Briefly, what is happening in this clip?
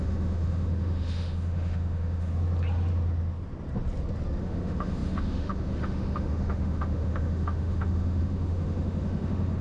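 Scania S770's V8 diesel engine running steadily under way, a deep low rumble.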